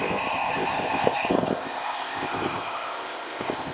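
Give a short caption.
Busy urban street traffic, with buses and cars running and mixed voices of onlookers.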